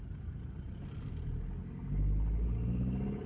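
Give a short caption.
Volvo 940 wagon's turbocharged four-cylinder accelerating hard.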